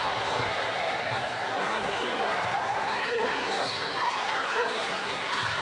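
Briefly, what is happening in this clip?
Basketball dribbled on a hardwood gym floor, heard against the steady chatter and shouting of a crowd in a large indoor arena.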